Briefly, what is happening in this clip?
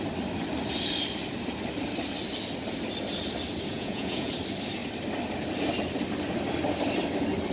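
Freight train of boxcars, covered hoppers and tank cars rolling past, wheels clattering over the rails with on-and-off high-pitched wheel squeal.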